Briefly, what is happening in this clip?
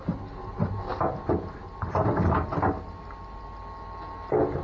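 Irregular clicks, knocks and rattles of one-handed bar clamps being set and squeezed onto wooden strips laid along a PVC pipe.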